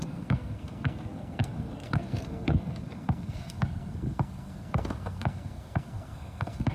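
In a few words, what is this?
basketball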